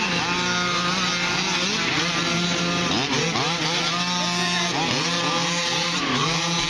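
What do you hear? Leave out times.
Several 1/5-scale RC cars' small two-stroke gas engines running together, each one's pitch repeatedly rising and falling as it accelerates and lifts off.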